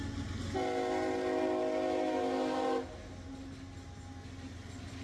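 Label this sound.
train horn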